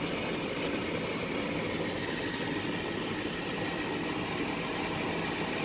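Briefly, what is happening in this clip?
Bell 206 helicopter in cruise flight, heard from inside the cabin: a steady, unbroken din of its turbine engine and rotor.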